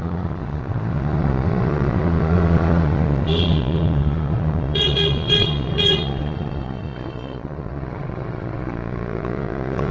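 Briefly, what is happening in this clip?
Suzuki motorcycle's engine running on the road.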